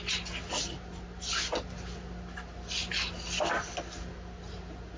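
Pages of a glossy album photobook being turned by hand: several short paper rustles and swishes, with a faint steady hum underneath.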